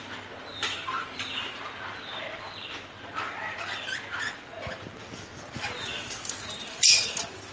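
Lovebirds chattering softly in a cage, a run of faint short chirps and twitters. A single brief, sharp, loud sound comes about six and a half seconds in.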